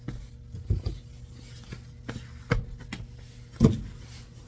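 Clothes hangers knocking and clicking as jackets and sweaters are handled, about six sharp knocks with the loudest near the end, over a steady low machine hum.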